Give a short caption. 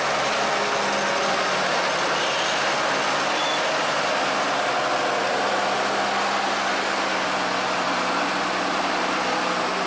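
Case IH Puma 240 CVX tractor running under load as it pushes maize up a silage clamp with a buckrake.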